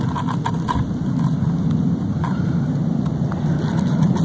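Steady low rumbling noise with a few faint clicks and ticks scattered through it.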